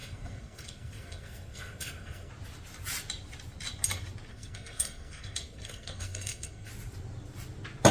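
Small metallic clicks and clinks as steel camshafts are handled and set into the journals of an aluminium cylinder head, with one sharper knock near the end.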